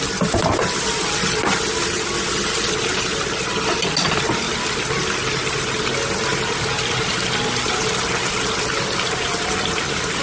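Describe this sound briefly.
Shrimp and cherry tomatoes sizzling in a hot skillet: a steady frying hiss, broken by scattered sharp clicks and knocks of a utensil against the pan.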